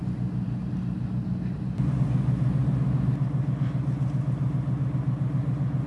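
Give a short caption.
An engine running steadily with a low drone.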